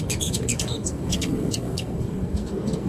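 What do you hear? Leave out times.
Hummingbirds at a feeder giving sharp, high chip calls.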